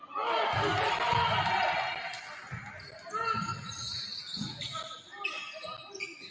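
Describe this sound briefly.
A basketball dribbled and bouncing on a hardwood gym floor during play.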